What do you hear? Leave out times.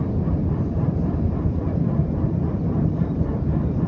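Airbus A320 jet engines at takeoff power in the initial climb just after liftoff, heard inside the cabin as a steady low rumble.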